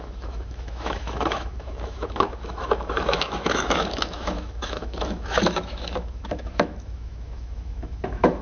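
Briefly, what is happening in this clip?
A cardboard toy box being opened and its plastic pieces handled: scattered clicks and taps with crinkling.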